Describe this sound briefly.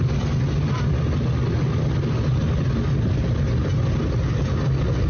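A passenger jeepney's diesel engine running steadily, with road and cabin noise, heard from inside the open-sided passenger compartment as a loud, even drone.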